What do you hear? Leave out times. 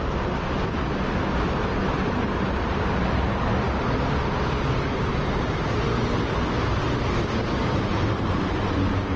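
Steady rush of wind on the microphone of a moving road bicycle.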